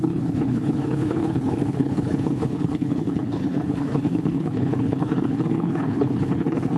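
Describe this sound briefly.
Engines of 150 cc 'sleep engine' drag-race motorcycles.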